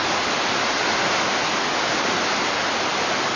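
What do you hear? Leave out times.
Waterfall plunging down a rock face: a steady, loud rush of falling water and spray with no change in level.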